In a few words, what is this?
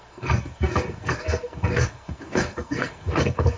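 camp stove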